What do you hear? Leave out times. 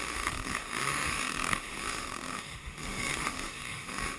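Dirt bike engine revving up and down as it is ridden, with wind rushing over the microphone.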